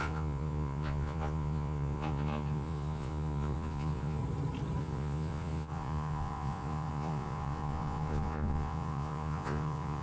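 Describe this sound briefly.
A vehicle engine running steadily, with a few sharp knocks.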